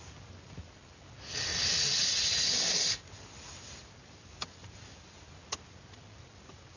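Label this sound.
breath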